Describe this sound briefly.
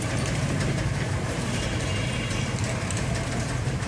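A vehicle engine idling steadily nearby, a continuous low hum under street noise.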